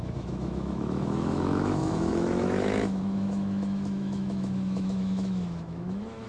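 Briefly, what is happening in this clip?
Motorcycle engines ridden hard on the road.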